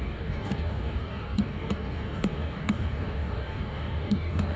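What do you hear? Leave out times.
Apple Pencil tip tapping on an iPad's glass screen: light, sharp clicks at uneven intervals, sometimes two in quick succession.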